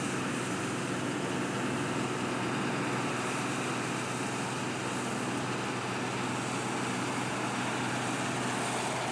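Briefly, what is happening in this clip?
Claas Dominator 108 combine harvester running steadily under load while cutting oilseed rape. Its engine and threshing gear make a steady hum that grows slightly louder as the machine comes closer.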